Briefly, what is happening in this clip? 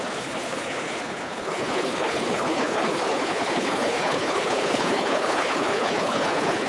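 Fast-flowing mountain water rushing and splashing over stones in a stream and an irrigation channel: a steady, loud rushing whose tone shifts abruptly several times.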